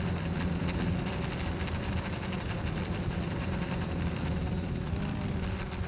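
DJI Phantom quadcopter's motors and propellers humming steadily in flight, heard loud and close from a camera mounted on the drone, with a rushing noise over the hum.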